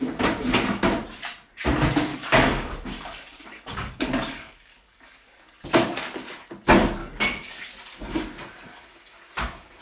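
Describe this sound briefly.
Cleaning things being dug out of kitchen cupboards: a string of irregular knocks, bangs and clatters as cupboard doors open and shut and a plastic bucket and a mop handle are pulled out and handled.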